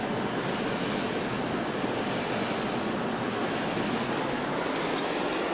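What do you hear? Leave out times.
Manual metal lathe running, its spindle and gears giving a steady whine as the chuck turns a steel workpiece.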